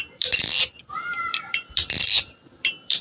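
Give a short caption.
Armed Shark Squidtrainer V4 balisong trainer being flipped: its metal handles and trainer blade clack together in sharp, irregular clicks, many leaving a short metallic ring.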